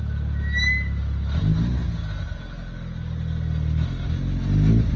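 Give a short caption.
Mitsubishi Lancer Evolution VI's turbocharged four-cylinder engine running.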